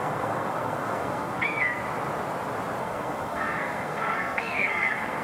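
Short animal calls: one call about one and a half seconds in, then a quick run of three or four calls a couple of seconds later, over a steady noisy background.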